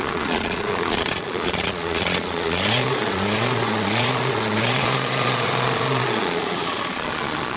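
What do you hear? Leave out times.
1991 Cummins 6BT 5.9-litre 12-valve turbocharged inline-six diesel running steadily at idle.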